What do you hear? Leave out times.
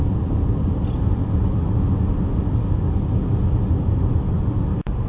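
Steady road rumble of a car driving at speed, heard from inside the car, with a deep low rumble.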